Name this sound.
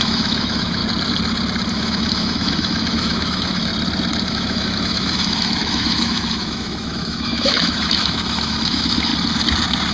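outboard motor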